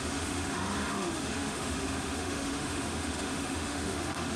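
Eggplant, onions and garlic frying in oil in a pan, a steady sizzle, as oyster sauce is poured in; a low steady hum runs underneath.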